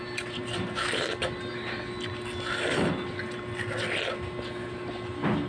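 Biting into and chewing a slice of watermelon close to the microphone: a handful of separate bites and mouth sounds at irregular intervals, over a steady hum.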